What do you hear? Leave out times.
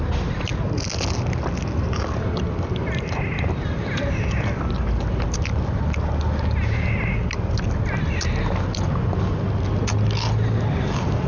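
Close-miked chewing and biting of fresh fruit segments, mouths working on juicy orange and pineapple pieces. Sharp wet mouth clicks and smacks come irregularly, about ten in all.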